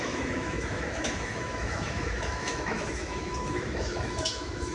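A departing freight train's Taki 1200 tank wagons rolling past, a steady rumble with a few sharp clicks from the wheels and a thin steady high tone underneath.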